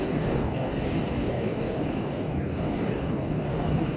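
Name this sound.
wind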